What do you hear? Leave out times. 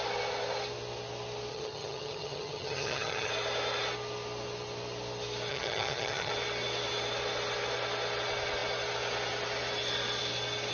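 Hand-held angle grinder running steadily and grinding steel.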